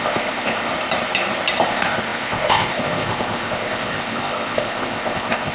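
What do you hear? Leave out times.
A spoon knocking and scraping against a metal cooking pot as cooked macaroni is tipped out of it.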